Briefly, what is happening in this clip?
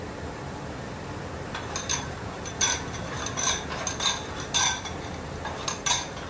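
Ceramic bowls clinking against one another and against shelf boards as they are stacked and handled.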